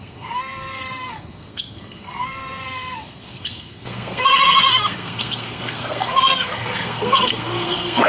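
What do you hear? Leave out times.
Goat bleating.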